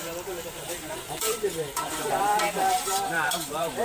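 A metal ladle stirring food in a large iron karahi over a fire, with a few sharp scrapes and knocks of the ladle against the pan.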